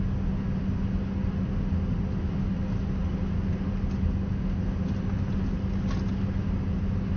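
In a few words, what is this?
aircraft cabin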